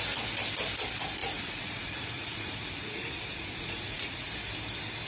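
Quick run of light metal clicks, about eight in the first second and a half and two more about four seconds in: a spatula knocking against a flower-pitha mould over a wok to free the fried pitha. A faint hiss of frying oil runs underneath.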